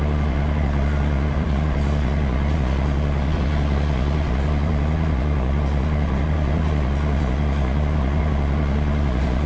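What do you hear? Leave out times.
Heavy diesel truck engine running steadily at a constant speed while a dump trailer's bed is raised on its hydraulic cylinder to unload.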